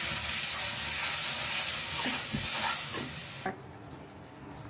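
Ground tomato-and-chilli chutney sizzling loudly as it is poured into hot oil with fried garlic and ginger in a kadhai, with a few short knocks partway through. The sizzling cuts off abruptly about three and a half seconds in, leaving only faint sound.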